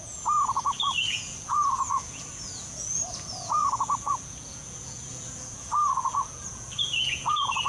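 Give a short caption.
Zebra doves cooing.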